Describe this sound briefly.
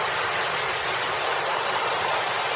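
Water from a boulder fountain splashing steadily into a rock pool.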